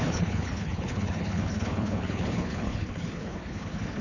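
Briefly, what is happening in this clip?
Road traffic heard while riding in a moving vehicle: a steady engine and road rumble.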